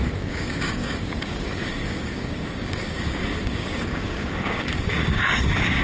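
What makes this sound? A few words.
snowboard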